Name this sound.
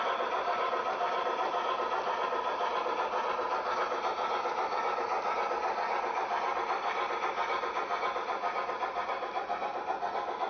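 model train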